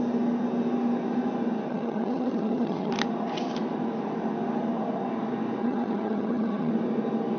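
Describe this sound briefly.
Steady rumbling noise like a moving vehicle's road noise.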